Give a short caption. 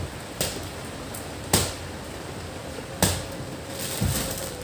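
Sequined dupatta being unfolded and shaken out by hand: cloth rustling.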